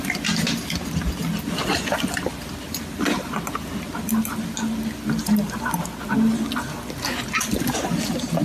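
Siberian husky licking and smacking at sticky dog peanut butter on a metal spoon: faint, scattered wet mouth clicks, with one sharper click about two and a half seconds in.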